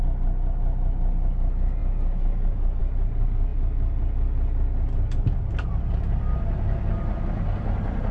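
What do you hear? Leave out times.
The 1996 Freightliner FLD120 semi tractor's diesel engine idles steadily with a regular low throb, heard from inside the cab.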